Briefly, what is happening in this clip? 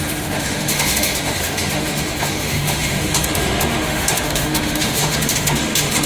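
Chain link fence weaving machine starting up and running.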